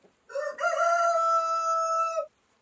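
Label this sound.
rooster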